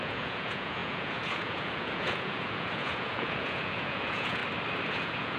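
Footsteps on a forest trail with rustling of leaves and undergrowth, a step about every three-quarters of a second, over a steady rushing noise.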